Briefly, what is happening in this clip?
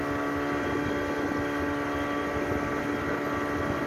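Motorboat engine running steadily at speed while towing a banana boat.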